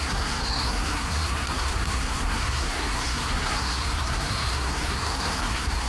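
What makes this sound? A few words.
background noise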